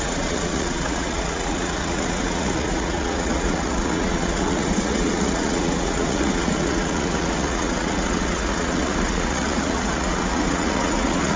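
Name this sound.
jet engine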